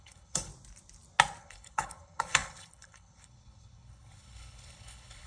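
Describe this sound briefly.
Kitchen cooking sounds: a knife chopping on a cutting board.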